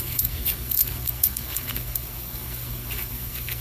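Scissors snipping through wire-edged burlap ribbon, cutting a tail into its end: a few faint, crisp snips, mostly in the first half.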